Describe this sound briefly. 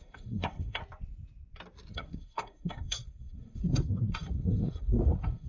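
Hand tools clinking and knocking on metal hydraulic hose fittings: a string of sharp clicks and knocks, a few of them ringing metallic clinks.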